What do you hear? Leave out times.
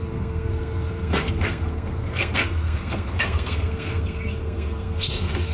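A small feeder rat moving about in an enclosure.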